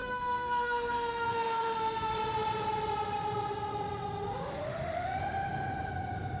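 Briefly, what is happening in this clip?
1999 Pierce Dash fire engine's siren wailing loudly over traffic rumble.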